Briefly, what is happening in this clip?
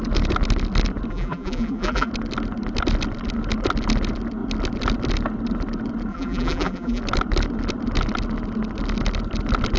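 Mountain bike rolling over stone paving, heard through a bike-mounted action camera: a loud steady rumble with continuous rattling from the bumps.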